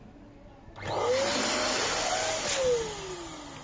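Electric twin-nozzle balloon pump switched on about a second in, its motor running and blowing air as it inflates two balloons at once, the whine rising as it spins up. A click past the middle, after which the motor whine falls steadily in pitch and fades as it winds down.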